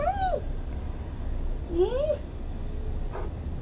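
Two short, high, meow-like calls about two seconds apart: the first rises and falls in pitch, the second rises. A low steady hum runs underneath.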